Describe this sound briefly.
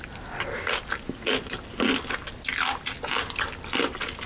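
Close-up eating sounds: a mouthful of wide Shanxi pulled noodles being chewed, with a dense run of irregular wet mouth clicks and smacks.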